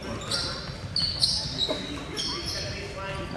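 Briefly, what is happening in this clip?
A basketball game on a hardwood gym floor: the ball bouncing, sneakers squeaking in short high chirps, and players and spectators calling out, all echoing in the gym.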